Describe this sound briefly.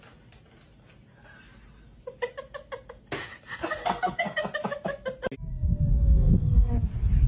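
A few faint taps.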